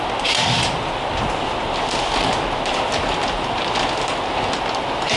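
Work noise from fitting faced insulation batts into a ceiling: two sharp clacks about five seconds apart, with lighter clicks and rustling between.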